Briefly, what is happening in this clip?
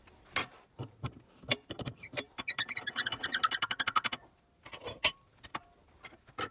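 Metal clicks and clinks from a chuck key working a scroll chuck on a mini wood lathe as it is tightened onto a wood blank.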